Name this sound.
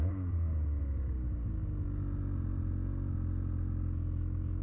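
snowmobile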